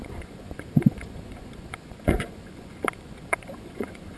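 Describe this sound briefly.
Underwater sound as picked up through a camera housing: a faint low wash with irregular sharp clicks and knocks scattered through it, a handful of them louder.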